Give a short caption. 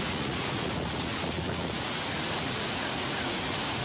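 Typhoon wind and driving rain.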